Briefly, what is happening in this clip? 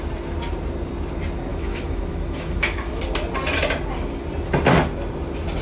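Clicks and knocks of rummaging in a storage cabinet for another charging cable.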